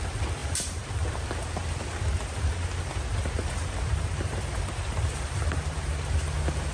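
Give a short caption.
Steady rain falling.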